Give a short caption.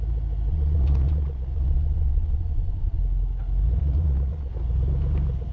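Range Rover Sport's engine pulling under load in low range as the SUV crawls up a steep rocky slope.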